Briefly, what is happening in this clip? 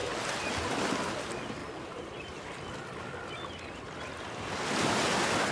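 Small waves washing over a rocky shoreline.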